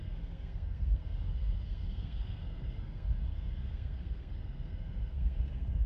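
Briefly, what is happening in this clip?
Distant John Deere tractor pulling a soybean planter across a wheat-stubble field: a low, uneven rumble that surges irregularly.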